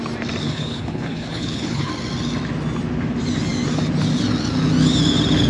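A steady motor hum that grows louder over the last two seconds or so, with birds chirping high above it.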